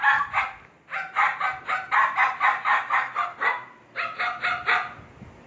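Six-week-old Chow Chow puppy yapping in quick runs of short, high barks, about four a second. It comes in three bursts and falls quiet for about the last second.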